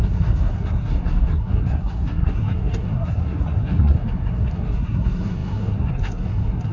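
Golden retriever puppy panting inside a car, over the cabin's steady low rumble.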